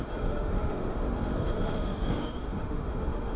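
KTM RC 200's single-cylinder engine running as the bike cruises along, under heavy wind rumble on the microphone. A faint high steady tone sounds for about a second and a half midway.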